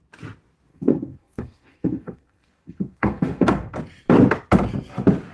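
A string of knocks and thunks from large 3D-printed plastic armor pieces being handled and lifted off a wooden workbench, the loudest knocks coming in the last second and a half.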